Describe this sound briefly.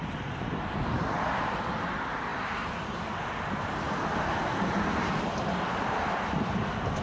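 Road traffic on a bridge.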